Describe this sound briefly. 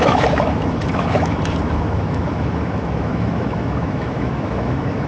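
Shih Tzu splashing in shallow river water as it climbs onto a rock.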